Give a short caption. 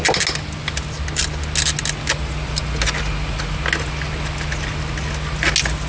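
Hand tools clicking and clinking on fasteners in a car's engine bay.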